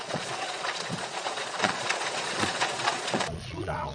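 Steady hissing, rustling noise with faint scattered knocks from the audio of a played-back video recording. About three and a half seconds in, the recording's sound changes and a low hum comes in.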